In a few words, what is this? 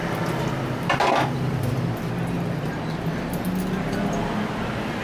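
faucet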